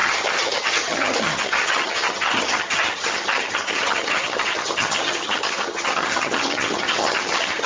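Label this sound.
applause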